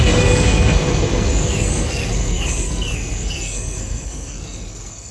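Outro soundtrack fading out: a steady noisy wash dies away, with a bird chirping a quick run of about six short falling notes about one and a half seconds in.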